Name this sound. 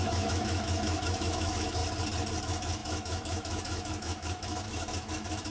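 car engine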